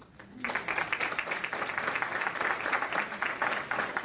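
Audience applauding, beginning suddenly about half a second in.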